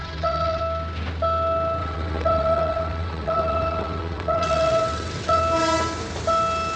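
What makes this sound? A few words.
crossing bell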